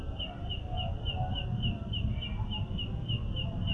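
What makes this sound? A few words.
insect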